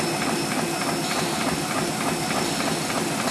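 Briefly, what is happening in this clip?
Metal-die paper-roll punching machine running steadily, making paper strainers: a fast, even mechanical clatter of repeating strokes.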